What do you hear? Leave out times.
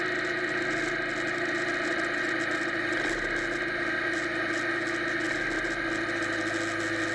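Yamaha TDM motorcycle's parallel-twin engine running at a steady cruising speed, its pitch holding constant, heard through an action camera's waterproof housing along with the rush of riding.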